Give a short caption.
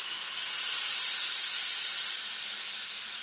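Heisler No. 6 geared steam locomotive standing with steam venting in a loud, steady hiss.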